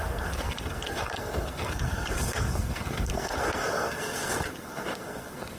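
Footsteps crunching on frosted grass, short irregular crunches about two a second, with a low wind rumble on the microphone for the first few seconds.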